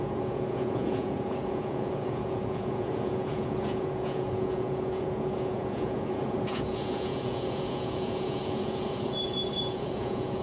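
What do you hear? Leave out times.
DQ class diesel locomotive running steadily while hauling a loaded ore train, heard from inside the cab: a steady engine drone over the rumble of wheels on the rails.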